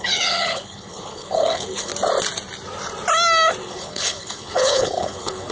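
Four-week-old kitten mewing: two high, clear meows about three seconds apart, with shorter, lower mews between and after them.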